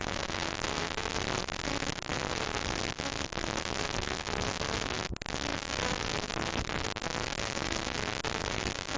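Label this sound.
distorted audio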